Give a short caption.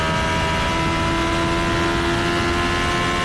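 Sport motorcycle engine running at high revs in top gear, its note climbing slowly as speed builds, with heavy wind rush.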